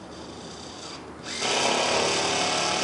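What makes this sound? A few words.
power tool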